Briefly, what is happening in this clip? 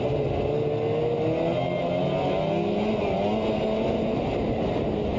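Polaris 550 snowmobile's two-stroke twin engine running at trail speed, its pitch rising and falling as the throttle is eased off and opened again.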